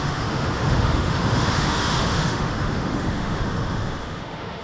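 Ocean surf breaking and washing over a rocky shore, swelling to its loudest about two seconds in and easing off near the end, with wind rumbling on the microphone.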